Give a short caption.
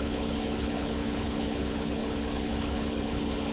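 Steady hum inside a running Toyota Camry's cabin, made of several even tones over a low rumble, with a few faint clicks as the fog light push-button switch is pressed.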